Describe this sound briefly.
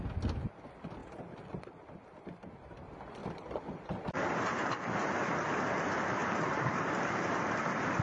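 Hail and heavy rain pelting down as a dense, steady noise.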